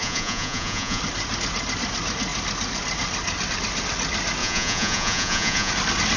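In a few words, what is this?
outboard motor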